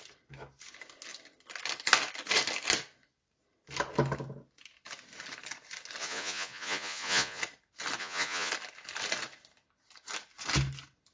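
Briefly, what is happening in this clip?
A crumpled plastic shipping bag crinkling and tearing as it is handled and torn open by hand, in long stretches of rustling broken by short pauses.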